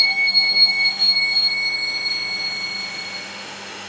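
A clinical tuning fork struck once and left ringing, a clear high tone that fades slowly over about three seconds. It is set vibrating to test vibration sense at the shoulder.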